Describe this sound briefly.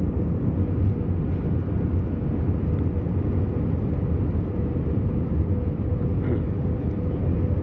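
Airbus A320 cabin noise on approach, heard from a seat over the wing: a steady low rumble of the engines and the rushing air, with a faint steady hum riding on top.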